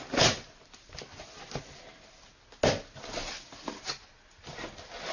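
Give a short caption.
Cardboard printer box being opened by hand: a knife slitting the packing tape, the flaps lifted and the contents inside rustled and handled, heard as many scattered knocks, scrapes and rustles.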